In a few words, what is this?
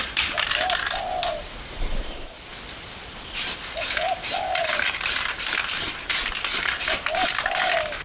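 metal parts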